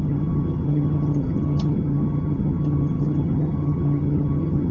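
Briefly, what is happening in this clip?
Steady cabin roar of a Boeing 737 MAX 8-200 climbing after takeoff, heard from a window seat beside the engine: its CFM LEAP-1B turbofans running at climb power under the rush of air, with a thin steady whine above the low rumble.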